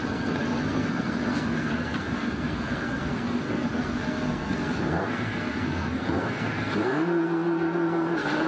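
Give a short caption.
Car engines at a drag-strip start line, among them a Honda Prelude's H22 four-cylinder, running with blips of throttle.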